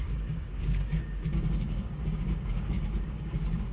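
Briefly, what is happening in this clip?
Float plane's piston engine heard from inside the cabin.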